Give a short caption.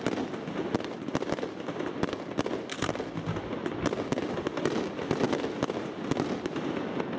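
Fireworks crackling: a dense, continuous stream of small sharp pops and crackles from glittering, twinkling effects, with an occasional louder report.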